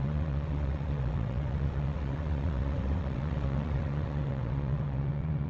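Steady low machine drone with a level hum underneath, unchanging throughout.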